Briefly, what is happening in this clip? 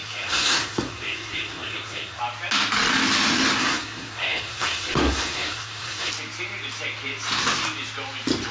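A taped cardboard box being opened by hand: packing tape slit and pulled along the seam, with scraping and several sharp knocks of cardboard as the flaps are worked open. A steady low hum runs underneath.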